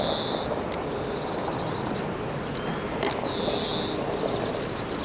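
Repeated high-pitched bird calls over a steady background rumble. Each call is a held phrase of about a second, coming every three to four seconds, with short trills between. There is a single knock about three seconds in.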